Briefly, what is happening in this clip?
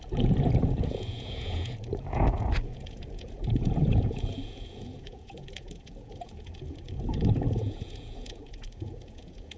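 Scuba diver breathing underwater through a regulator.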